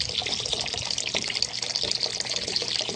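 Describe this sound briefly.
A garden hose's thin stream pouring and splashing steadily into water in a plastic kiddie pool.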